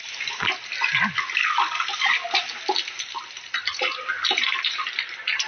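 Water running from an old metal wall tap and splashing onto a tiled floor, a steady hiss broken by many small splatters and clicks.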